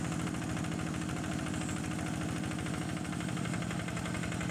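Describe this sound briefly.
Yanmar single-cylinder diesel engine of a two-wheel hand tractor chugging steadily under load as it drags a moldboard plough through soft, wet paddy soil.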